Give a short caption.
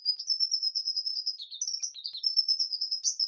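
A small bird's high chirps, twitters and long steady trills.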